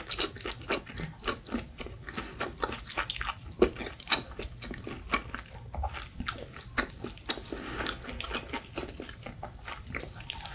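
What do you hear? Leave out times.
Close-miked eating sounds of a person biting into and chewing pizza crust and toppings, a dense run of small crunches and wet mouth clicks.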